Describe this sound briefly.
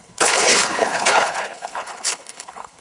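.45 ACP pistol firing four shots with 185-grain jacketed hollow points at water-filled milk jugs.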